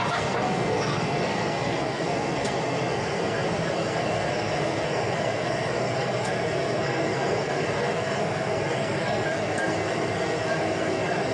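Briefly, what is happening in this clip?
Union Pacific diesel locomotive running steadily as it slowly moves a string of freight cars while switching.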